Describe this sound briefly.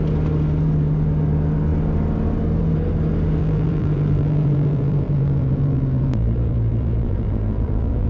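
A 2007 Acura TSX's K24 2.4-litre four-cylinder engine heard from inside the cabin, droning steadily while driving.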